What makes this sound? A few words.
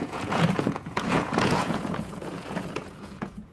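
plastic bag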